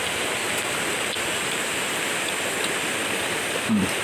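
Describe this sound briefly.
Steady hiss of flowing river water.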